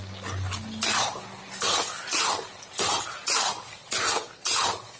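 A spoon stirring and scraping through thick, sugared grated-carrot halwa in a metal pan, in regular strokes about two a second.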